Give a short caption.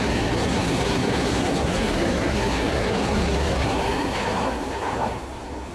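Indian Railways double-decker express passing through the station at speed.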